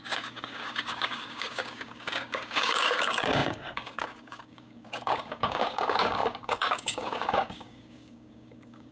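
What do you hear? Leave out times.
Brass padlocks being unwrapped and handled: packaging crinkling and tearing in several bursts, with sharp metallic clicks and clinks as the locks and keys are handled.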